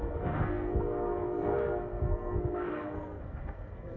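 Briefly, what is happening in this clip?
Norfolk Southern locomotive's air horn sounding a chord of several notes: one long blast.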